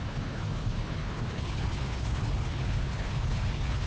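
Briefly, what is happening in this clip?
Waterfall pouring over a cliff, heard from the cave right behind the falling water: a loud, steady rush of water with a deep rumble.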